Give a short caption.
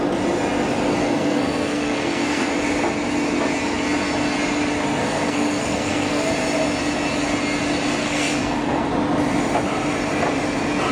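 Foam-cutting machine running steadily while it slices memory foam into thin sheets.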